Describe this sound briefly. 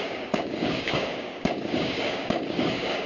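AR-15-style semi-automatic rifle fired in rapid strings of sharp shots.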